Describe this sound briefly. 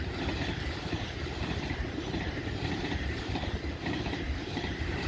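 Class 5600 electric freight locomotive sounding a few short horn toots as it approaches.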